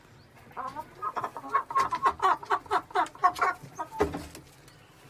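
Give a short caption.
Giriraja hens clucking in several runs of rapid, repeated clucks.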